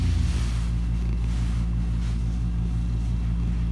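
Black house cat purring close to the microphone, a steady low rumble.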